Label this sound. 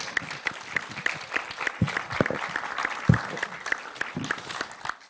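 applause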